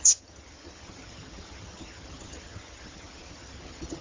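A single sharp computer mouse click about a third of a second in, then a low background hum with a couple of faint ticks.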